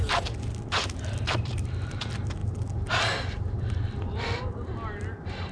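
A young man breathing hard, with two loud gasping breaths about three and four and a half seconds in, out of breath and excited after landing five eclipses in a row. Early on his footsteps knock on the asphalt court about every half second as he walks up. A steady low wind rumble sits on the microphone throughout.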